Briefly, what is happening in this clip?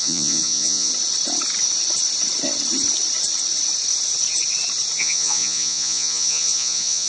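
Steady high chorus of night insects, with short sharp clicks scattered throughout.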